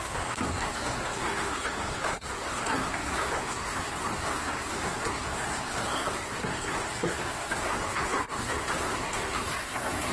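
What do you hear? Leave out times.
Steady rain falling on foliage, with many scattered drips.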